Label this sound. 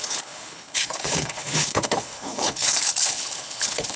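faucet, plastic duct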